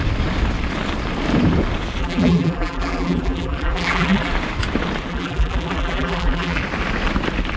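Point-of-view mountain-bike descent on a rough dirt trail: wind rumbling on the camera microphone over tyres crunching across dirt and stones, with a few sharp rattles from the bike.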